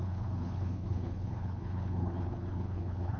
Rue Leconte De Lisle, Réunion - 20180205 0953-1003
20180205_0953-1003 CILAOS concert d'hélicoptère, 6mn30 après le début voici le son de l'hélicoptère "le plus silencieux du monde"!!!
Ces hélicoptères ont du être modifié: ils font bien plus de bruit que devraient faire des EC130B4 normaux, ou bien les pilotes conduisent comme des manches: c'est une énorme nuisance ici bas qui met en danger la flore et la faune.
5 February 2018